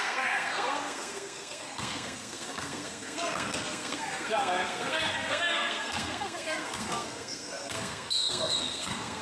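Spectators' voices and shouts in a gymnasium, with a basketball bouncing on the hardwood court and scattered knocks of play. A brief high squeak comes about seven and a half seconds in.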